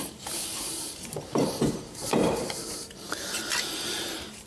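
Light metallic knocks and clunks of a front drive shaft being pushed and worked in its wheel hub: three sharp knocks about one and a half to two and a half seconds in, the last the loudest, and a fainter click later.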